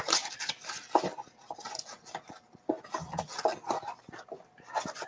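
Rustling and irregular light clicks of sticker packs being handled and shuffled while someone rummages through a box of stickers.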